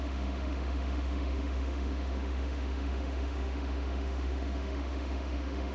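Steady low hum with a few steady tones over an even hiss, unchanging throughout.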